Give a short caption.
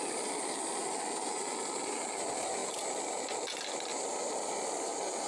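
Steady hiss of a gas canister stove burner and water boiling in an aluminium Trangia mess tin as the pasta cooks.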